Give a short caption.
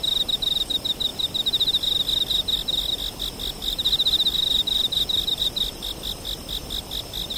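Computer-made composition of layered insect songs: rapid, pulsed cricket-like chirping at a steady high pitch.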